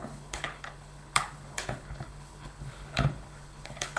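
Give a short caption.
Cables and plugs being handled and pushed into the jacks of a Zoom U-24 audio interface on a wooden desk: a scattered run of clicks and knocks.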